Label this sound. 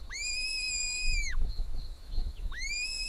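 rifle, fox whistle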